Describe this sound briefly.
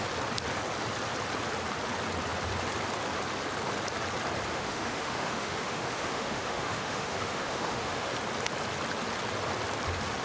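Small mountain stream cascading over rocks: a steady rush of water.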